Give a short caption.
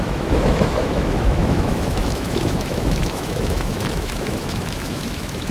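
Heavy rain pouring, a dense hiss of drops with a deep low rumble underneath.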